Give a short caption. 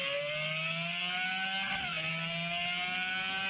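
Suzuki GSX-R1000's inline-four engine accelerating hard, heard from the rider's seat.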